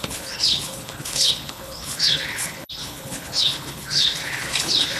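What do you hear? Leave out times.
Small birds chirping in the background.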